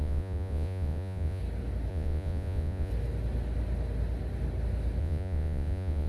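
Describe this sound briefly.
A ferry's engine running with a steady low rumbling drone.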